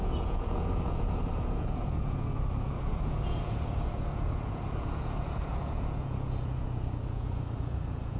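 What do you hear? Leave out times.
Ride-along sound of a motorcycle in city traffic: its engine running under a steady low rush of wind and road noise, the sound easing off gradually as the bike slows behind cars.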